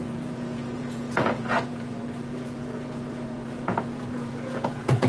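Dishes and utensils clinking and knocking as they are handled, in a few short clusters, over a steady low hum.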